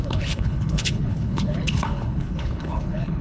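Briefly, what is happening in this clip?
Tennis rallying on an outdoor hard court: sharp pops of rackets striking the ball and the ball bouncing, at irregular intervals, with voices in the gaps.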